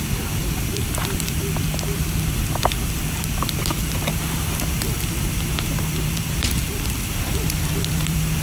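Wood campfire burning, with sparse crackles and sharp pops from the logs; the loudest pop comes about two-thirds of the way in. A steady low hum runs underneath.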